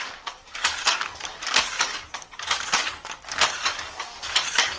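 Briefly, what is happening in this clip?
Wooden treadle floor loom clattering as it is worked.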